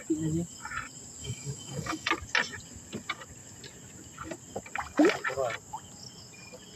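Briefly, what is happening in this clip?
Steady high chirring of night insects, with scattered light knocks and rustles from a fishing net being hauled by hand over the side of a wooden outrigger boat.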